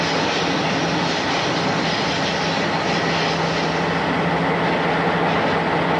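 Diesel locomotive under way: a steady engine drone with the rumble of wheels on the rails, heard from aboard the locomotive.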